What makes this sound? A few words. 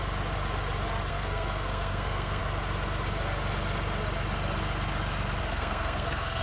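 tractor engine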